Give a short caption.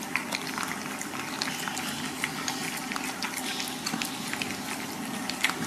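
Cats licking and chewing wet cat food from bowls: many small, wet clicks and smacks over a faint, steady hiss.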